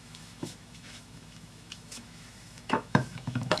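A few light knocks and clicks of nail-stamping tools being handled on the work surface, bunched together about three seconds in, over a faint steady hum.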